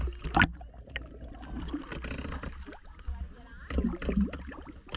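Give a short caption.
Underwater scuba breathing.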